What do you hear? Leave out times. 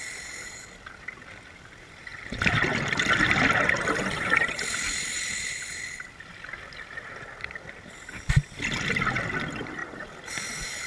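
Scuba diver's breathing through a regulator underwater.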